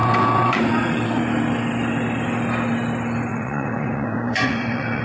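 Electric motor of a bone saw machine running with a steady hum, driving its pulley with no blade fitted, after a repaired push button that had a stuck contact. A sharp click about half a second in, after which the higher whine stops while the low hum goes on, and another sharp click a little before the end.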